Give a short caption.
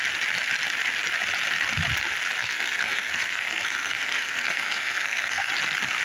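Steady rain falling, an even hiss of rain on the ground and leaves.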